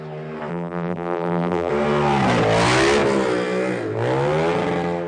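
Motorcycle engine revving as the bike rides past, growing louder to a peak around the middle and fading near the end. The pitch dips and climbs twice as the throttle is rolled off and back on.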